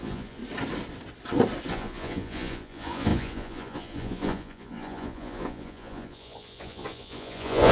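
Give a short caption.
Irregular scuffing, scraping and knocking of boots, hands and a backpack against sandstone as people scramble through a narrow rock passage.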